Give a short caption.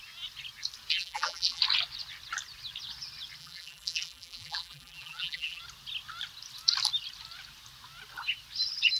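A dense chorus of wild birds calling on a marshy riverbank: many short, high calls and chirps overlapping, with a faint low haze underneath.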